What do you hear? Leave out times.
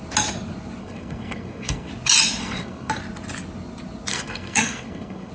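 Kitchen utensils and dishes being handled.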